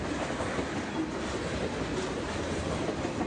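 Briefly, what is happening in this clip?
Freight cars of a CSX freight train rolling past close by, steel wheels clattering over rail joints in a steady loud rumble.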